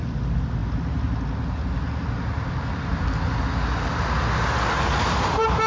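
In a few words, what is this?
car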